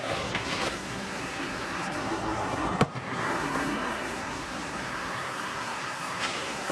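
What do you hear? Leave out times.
Coal tipped from buckets into a steam locomotive's bunker, rattling down in several short pours.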